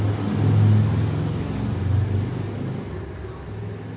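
Low, engine-like rumble that swells about a second in and then slowly fades.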